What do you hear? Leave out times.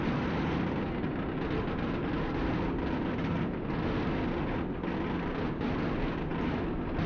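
Fireworks display.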